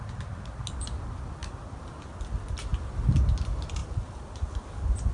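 Serotinous pine cones in the tree above clicking as they open in the heat, many irregular sharp clicks scattered through. A low rumble swells about three seconds in and again near the end.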